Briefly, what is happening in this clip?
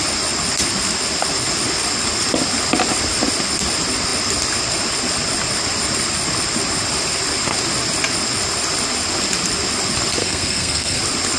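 Steady high-pitched chorus of insects.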